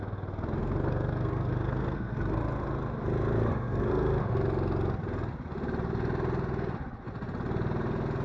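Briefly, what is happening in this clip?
Taiga snowmobile's Lifan 20 engine running under load as the sled ploughs through deep snow, its note rising and falling with the throttle, with several brief drops in power.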